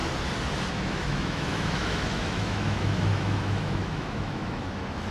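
Steady city street noise of road traffic, with a low engine hum that grows stronger about two and a half seconds in.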